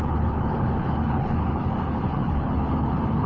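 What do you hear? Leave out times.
Steady engine drone and tyre noise inside a moving vehicle's cab, with the engine pitch shifting slightly a few times.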